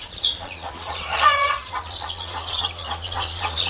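Young free-range chicks peeping in short high chirps as they are handled, with one louder, longer call about one and a half seconds in. A steady low hum runs underneath.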